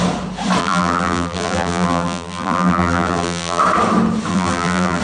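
Hand-held laminate roller rolled hard back and forth over plastic laminate, pressing the fresh sheet down onto its glued door. It makes a rubbing, rumbling stroke about once a second.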